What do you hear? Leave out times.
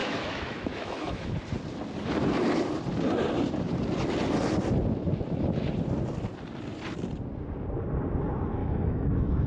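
Wind buffeting a GoPro camera's microphone at riding speed, with the hiss and scrape of board edges on groomed snow. The noise swells and eases as the riders turn.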